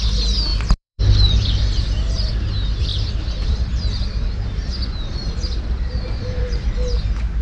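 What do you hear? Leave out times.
Small birds chirping and singing over a steady low rumble.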